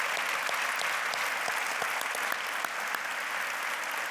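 A large congregation applauding: a dense wash of many hands clapping, with a few sharp single claps standing out, slowly thinning and getting quieter toward the end.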